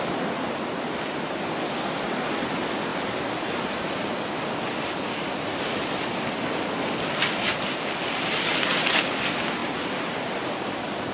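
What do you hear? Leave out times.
Steady wind rushing over the microphone.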